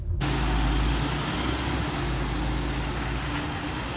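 A single-decker bus pulling away from a stop: a steady engine hum with road noise, slowly getting quieter as it goes.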